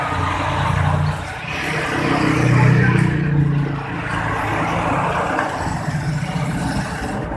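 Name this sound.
vehicle engine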